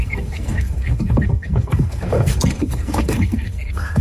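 23-day-old Japanese quail moving about on paper towels: faint scattered ticks and scratches from their feet and pecking, with a few soft bird sounds.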